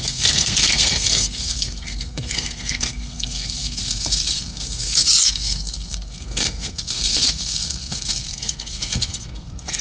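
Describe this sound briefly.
Takeout food packaging being handled, crinkled and torn open in several short bursts.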